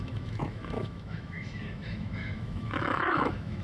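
A young puppy growling briefly, once, about three seconds in.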